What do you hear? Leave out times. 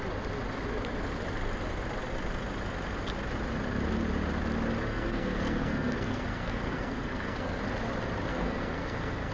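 A steady low mechanical drone of engines or machinery running, with a few faint ticks.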